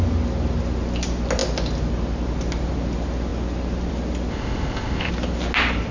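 A plastic squeeze bottle drizzling honey mustard over a bowl of food, with a few faint clicks and squirts, then one sharp click about five and a half seconds in.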